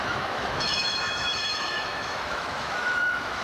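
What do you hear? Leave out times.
Electric city trams running along street tracks amid traffic, with a steady rumble of wheels and road noise.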